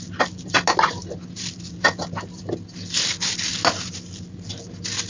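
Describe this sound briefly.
Thin plastic freezer bag rustling as leek filling is spooned into it from a metal pan with a wooden spoon, with sharp knocks of the spoon against the pan.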